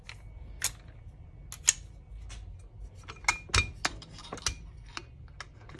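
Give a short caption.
Small metal clicks and clinks as screws are worked out of the choke housing of an Autolite 2100 carburetor with a screwdriver and the part is handled on the bench.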